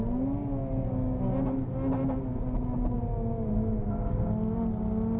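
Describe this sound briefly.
Honda Civic Type R EP3's 2.0-litre K20 four-cylinder engine at hard throttle, heard from inside the cabin: the pitch climbs steadily through the revs and drops suddenly at each of several upshifts.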